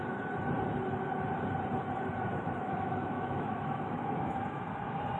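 Metro train running, heard from inside the passenger car: a steady rumble and rush of wheels on rail with a steady whine running through it.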